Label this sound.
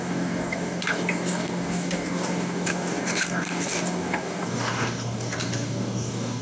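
fishing net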